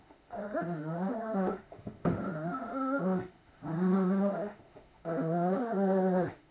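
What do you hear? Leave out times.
Yorkshire terrier play-growling.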